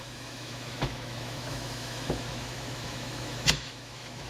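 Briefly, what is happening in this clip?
Kitchen prep sounds over a steady low hum: about five short, sharp knocks and taps as eggplants, a knife and a plate are handled on the counter.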